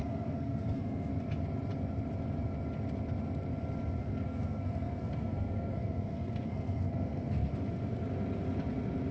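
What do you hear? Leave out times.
Inside a 2007 MCI D4500CL coach, its Caterpillar C13 diesel runs under way with a deep rumble and a steady high whine.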